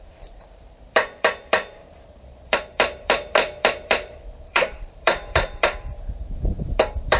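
Hammer tapping repeatedly on a seized exhaust header nut of a Honda CBF 125 to break it loose, the nut stuck fast from heat. Sharp metallic strikes, each with a brief ring, come in quick runs of about four a second with short pauses between runs, starting about half a second in.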